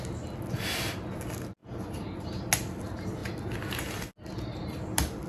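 A few short, sharp clicks as soldered nickel tabs on a scooter battery pack's BMS board are heated with a soldering iron and pried upward to break free: one just after the start, one about two and a half seconds in and two near the end. A steady low hum runs underneath, cut off twice by brief dropouts.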